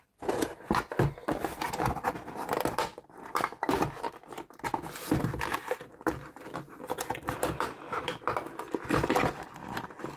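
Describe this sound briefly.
Cardboard toy box being opened and the plastic Optimus Primal robot figure lifted out by hand: irregular rustling, tearing and scraping of cardboard and packaging, broken by sharp clicks and knocks of hard plastic.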